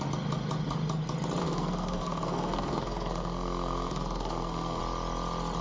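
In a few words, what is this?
moped engine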